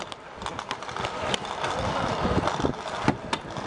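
Stunt scooter wheels rolling over smooth paving: a steady rough rumble with scattered clicks.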